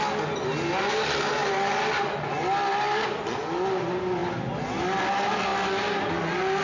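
Polaris RZR side-by-side engine revving hard while it climbs a steep rocky hill. The engine note surges up and falls back about once a second, over the noise of spinning tires.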